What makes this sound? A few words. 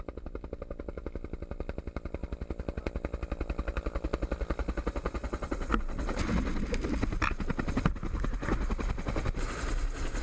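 helicopter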